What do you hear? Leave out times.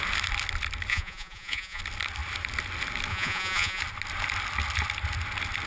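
Skis sliding over snow in a steady hiss, with wind rumbling on the microphone and frequent small clicks and knocks.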